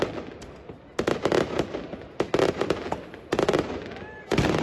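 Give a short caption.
Fireworks.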